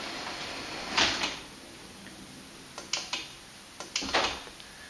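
Linear LDC0800 DC belt-drive garage door opener running as it lowers a sectional garage door, with a louder bump about a second in as the door seats against the floor and stops. A few light knocks and clicks follow.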